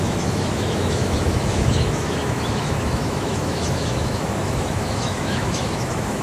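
Steady low outdoor rumble with faint, scattered high ticks or chirps over it.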